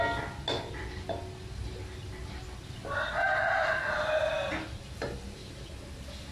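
A rooster crowing once, a long call starting about three seconds in and lasting nearly two seconds. Before and after it come a few knocks of a wooden spatula against a wok.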